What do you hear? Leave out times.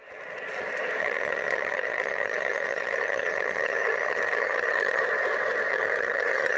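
O-scale model locomotive running along the track.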